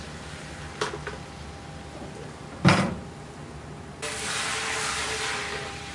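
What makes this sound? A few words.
pouring egg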